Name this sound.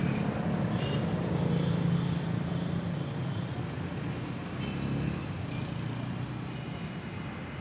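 tractor engine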